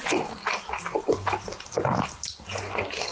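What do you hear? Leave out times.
Close-miked slurping and chewing of squid ink spaghetti: wet mouth smacks and clicks throughout.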